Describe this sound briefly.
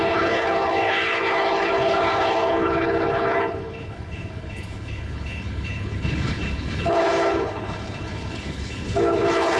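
Nathan K5LA five-chime air horn on Amtrak GE Genesis locomotive #153 sounding a long, a short, a long and a short blast as it approaches and passes.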